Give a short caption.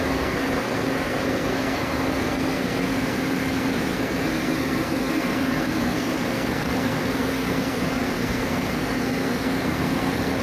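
Steady droning hum of a powered-up Amera Seiki TC-2L CNC lathe idling: a constant low tone with an even hiss over it.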